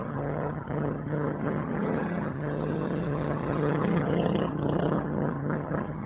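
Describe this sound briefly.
Go-kart's Predator 212 single-cylinder four-stroke engine.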